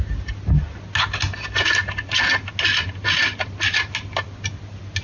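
A 3 mm Allen key turning a screw that holds an accessory rail on an airsoft rifle's front end. It makes a run of short metal-on-metal scraping strokes, two or three a second, as the screw is tightened down.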